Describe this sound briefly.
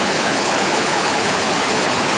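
Heavy monsoon rain pouring down, heard from under the platform roof as a loud, steady hiss.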